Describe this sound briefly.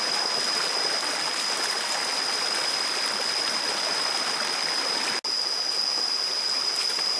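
Shallow rocky stream running over stones, a steady rushing of water.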